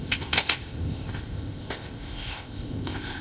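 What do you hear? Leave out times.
A hand cutter snipping and a plastic seal strip being pulled and torn from the lid of a plastic paint pail: a few sharp snaps and clicks.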